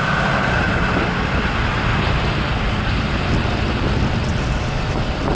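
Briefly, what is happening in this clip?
Pickup truck engine idling steadily while towing a loaded container trailer.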